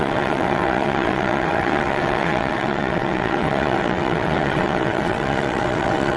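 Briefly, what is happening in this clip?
Stadler Tango electric tram running steadily downhill through a concrete tunnel, a continuous rolling rumble of wheels on rail.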